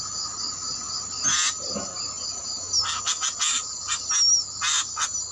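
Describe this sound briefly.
Steady high-pitched insect chorus with a fainter steady lower tone.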